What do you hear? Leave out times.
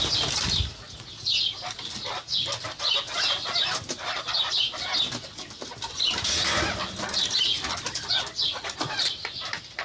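Alectoris partridges scurrying and fluttering their wings during courtship circling.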